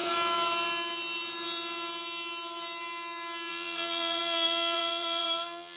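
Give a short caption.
Router running a dovetail bit in a router table, a steady whine, while a pine board is fed across the bit to cut half-blind dovetail sockets.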